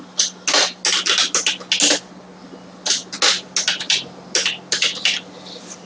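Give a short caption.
Typing on a computer keyboard: two quick runs of keystrokes.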